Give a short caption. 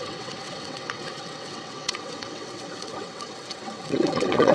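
Underwater ambience, a steady faint hiss with scattered small clicks.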